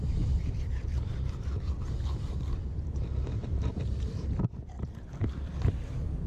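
Fillet knife slicing and scraping between skin and flesh as tripletail fillets are skinned, in short scratchy strokes, over a steady low rumble.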